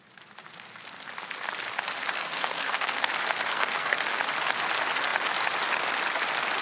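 A large crowd applauding, starting from silence and swelling over about two seconds into steady, sustained applause.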